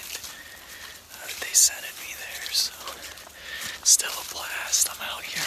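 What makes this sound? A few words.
whispering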